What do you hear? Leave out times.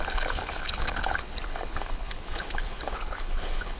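Filtered water streaming from a squeezed Katadyn BeFree filter flask into a plastic bottle. It runs in two spells.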